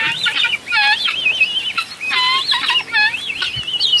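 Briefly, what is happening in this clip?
Chickens clucking over food, many short repeated calls.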